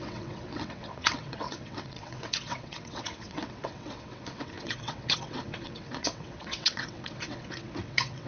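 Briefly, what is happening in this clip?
Close-miked eating of crispy fried chicken wings: crunchy bites and chewing, with many short, sharp crackles scattered irregularly throughout.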